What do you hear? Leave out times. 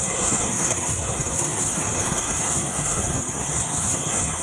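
Quadcopter drone's electric motors and propellers running steadily in flight, heard up close from the camera mounted on the drone: a loud, even whir with a bright hiss on top.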